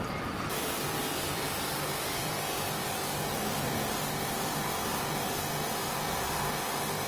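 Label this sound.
engine hum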